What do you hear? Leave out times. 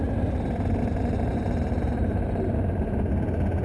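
Small Force .21 nitro engine of an RC buggy idling steadily, heard close through the onboard microphone.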